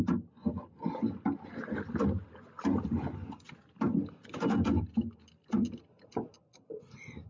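Irregular knocks and thuds in a small open boat while a fish is played on rod and reel, with low rumbling bursts between them.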